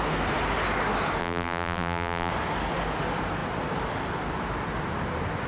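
Double-decker city bus driving along a street: steady engine and road noise, easing slightly near the end as the bus moves off.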